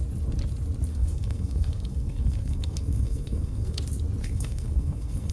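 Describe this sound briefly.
Wood fire burning in a fireplace: burning logs crackling with many small irregular pops and snaps over a steady low rumble of the flames.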